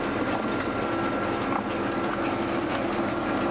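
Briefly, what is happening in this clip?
Tractor diesel engine running steadily under load, heard from the driver's seat beside the vertical exhaust, while it pulls a forage wagon picking up cut grass, with the wagon's machinery clattering behind.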